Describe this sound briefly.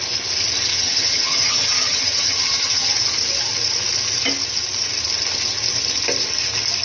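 Masala-stuffed small brinjals sizzling steadily in hot oil in a frying pan, with a steel spoon clinking against the pan now and then as they are turned.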